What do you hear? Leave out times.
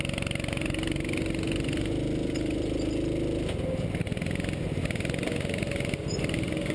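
Go-kart engine running steadily, heard from on board the kart with a dense low rumble, its note shifting up and down as the kart drives.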